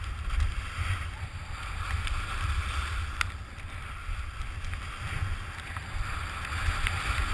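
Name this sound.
wind noise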